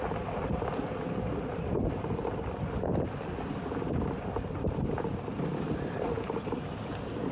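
Wind blowing across the microphone outdoors, with a few irregular knocks.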